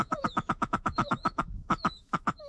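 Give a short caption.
Mallard-style duck call worked hard.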